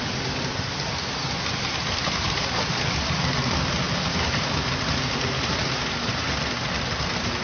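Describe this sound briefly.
O-gauge three-rail toy trains running on the layout: a steady metallic rolling hiss from the wheels on the track, with a faint low hum from the motors underneath.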